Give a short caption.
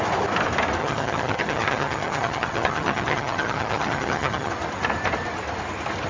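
Narrow-gauge steam railway train running along the track, heard from aboard a carriage.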